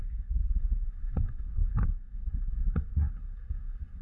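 Water sloshing and splashing as a long-handled dip net is swept through shallow water, with several short splashes over a steady low rumble on the microphone.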